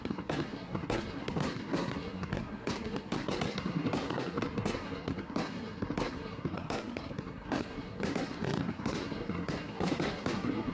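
Consumer firework batteries firing together: a rapid, irregular string of sharp bangs over a continuous hiss. It starts just after the beginning and tails off near the end.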